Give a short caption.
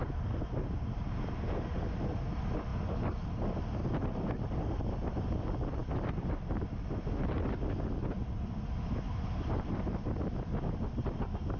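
Steady heavy wind rumbling over the microphone of a camera moving at cycling speed on a road bike.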